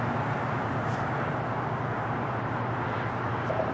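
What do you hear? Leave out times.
Boeing 747's four jet engines at takeoff thrust as the airliner climbs out.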